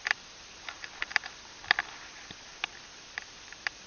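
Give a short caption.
Underwater ambience.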